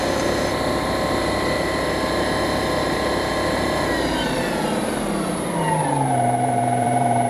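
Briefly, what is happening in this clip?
1602 lathe's motor and spindle drive, fed from a frequency converter, running with a steady whine.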